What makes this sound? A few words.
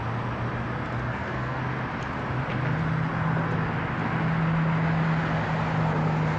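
traffic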